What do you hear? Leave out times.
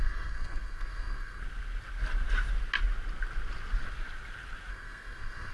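Rushing water of a shallow, low-water rapid around a canoe as it runs down through the rocks.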